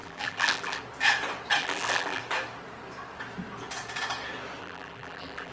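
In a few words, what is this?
toy fishing rod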